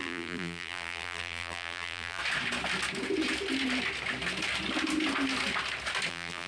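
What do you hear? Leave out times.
A flock of domestic pigeons cooing repeatedly while feeding, over a dense patter of sharp clicks and taps from beaks pecking grain off cardboard, with some wing flapping.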